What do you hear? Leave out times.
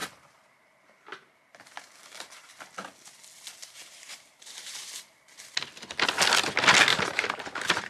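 Packaging crinkling as it is handled, in several long bouts with short pauses between.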